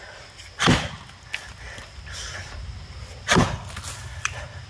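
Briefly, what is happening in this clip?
Axe chopping into a box elder log.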